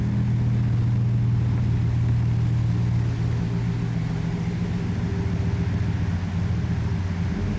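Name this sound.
truck engine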